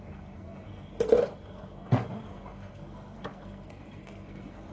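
Rice boiling in water in a large aluminium pot, a steady bubbling, while a slotted spoon stirs it; the spoon knocks sharply twice in the first half, then once more faintly.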